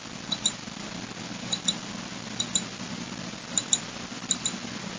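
Computer mouse button clicked five times, about once a second. Each click is a quick double tick, the button's press and release, as points are placed along a line in a drawing program.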